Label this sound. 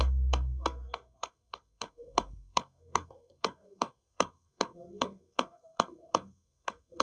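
toy knife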